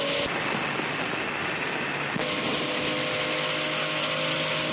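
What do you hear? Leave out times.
Liquid-cooled engine of a Challenger light-sport aircraft running at low power, over a steady hiss.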